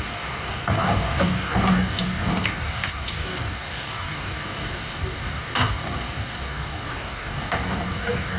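A metal slotted skimmer and fork clicking and tapping against a nonstick frying pan as fried sesame dough rolls are lifted out of the hot oil: a scatter of light clicks, the sharpest about five seconds in.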